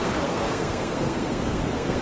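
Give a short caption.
Ocean surf breaking and washing onto a beach.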